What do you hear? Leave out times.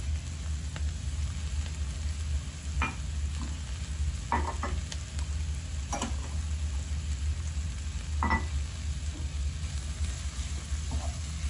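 Chopped onion, green bell pepper and green onions sizzling steadily in rendered pork fat in a nonstick skillet, with a few knocks and scrapes of a wooden spoon stirring against the pan.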